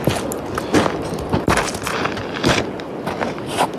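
Footsteps crunching on gravelly, stony ground, about one step a second.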